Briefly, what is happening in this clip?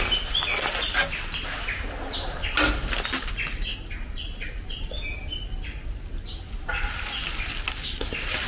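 Footsteps crunching and rustling over dry leaves and debris, with scattered sharp crackles. A bird chirps in short repeated notes in the background, in two spells.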